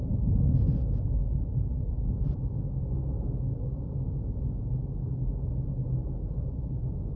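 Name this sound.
car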